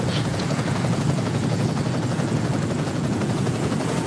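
Steady low rotor drone of a race-coverage helicopter, a fluttering chop running evenly.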